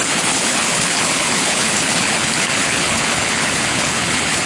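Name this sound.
hailstorm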